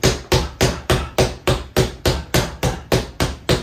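Fists striking a Quiet Punch doorway-mounted punching pad in a rapid, even run of jabs and crosses, about four hits a second, each a sharp knock.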